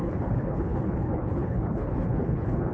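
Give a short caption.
Jet airliner cabin noise at cruise: a steady, deep rush of engine and airflow noise with little in the high range.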